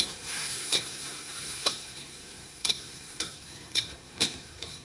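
Spatula stirring a sizzling pan of cucumber stir-fry, with about eight sharp clacks against the pan at irregular intervals, roughly one a second, over a steady sizzle.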